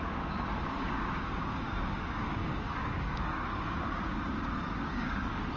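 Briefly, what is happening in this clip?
Piston engine of an Extra 330 aerobatic monoplane, heard as a steady distant drone mixed with open-air rushing noise as it climbs and tumbles overhead trailing smoke.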